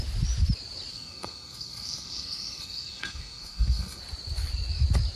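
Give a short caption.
Insects trilling in a steady high drone that pulses in places, with a few brief bird chirps. Low rumbling bumps come and go.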